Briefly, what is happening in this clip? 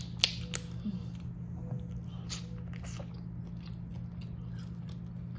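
Chewing and biting of buttery lobster tail meat, with scattered clicks and crackles of lobster shell being picked apart by hand.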